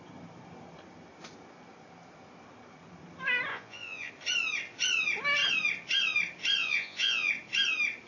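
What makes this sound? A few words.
cat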